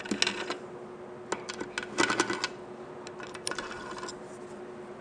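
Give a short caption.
Scattered metallic clicks, clinks and rattles as valve cover bolts are undone with a T-handle driver and the aluminum valve cover is worked loose and lifted off the engine. A steady low hum runs underneath.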